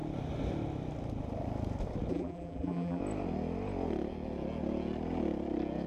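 85cc two-stroke motocross bike engine at full throttle, revs climbing and dropping repeatedly, with a short dip about two and a half seconds in before it winds up again.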